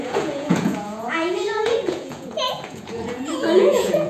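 Children's voices: several kids talking and calling out indistinctly while they play.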